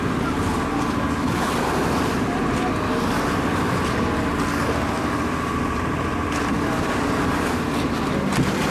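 Engine of a motorized outrigger boat running steadily, with water rushing along the hull and outriggers. A single sharp knock about eight and a half seconds in.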